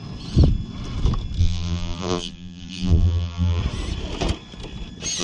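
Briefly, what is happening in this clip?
Electric motor and geartrain of a scale RC rock crawler whining in short spurts as it creeps up and over a rock pile.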